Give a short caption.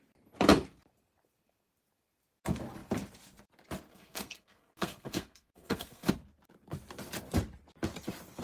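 Cardboard model-kit boxes handled and packed into a shipping carton: knocks and thuds of boxes being set down, with rustling of plastic packaging.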